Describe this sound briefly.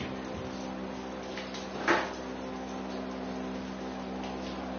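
Water spraying steadily from a garden hose and splashing onto rubber floor mats, over a steady low hum.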